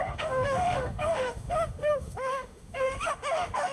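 A pack of beagles baying together on a rabbit's trail: many short, overlapping bawls several a second, with a brief lull about two and a half seconds in.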